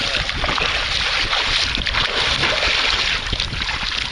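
Water splashing and sloshing as a swimmer in neoprene waders strokes through the water and climbs onto a plastic sit-on-top kayak, with a low wind rumble on the microphone.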